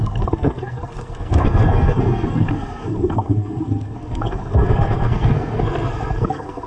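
Underwater bubbling and rushing from a hookah diver's air supply, with two louder surges of exhaled bubbles about three seconds apart.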